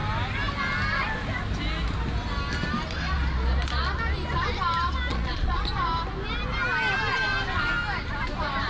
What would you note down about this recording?
In the park's kids game area, Traffic sound, The park gathers a lot of children every night